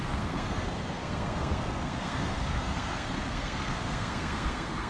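Ocean swell surging and washing over sandstone rock ledges, with wind rumbling on the microphone; the sound fades out near the end.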